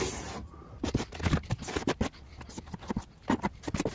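Metal putty knife spreading wallboard joint compound over screw holes in a foam-board wall: a short scrape at the start, then from about a second in a run of quick scratchy strokes.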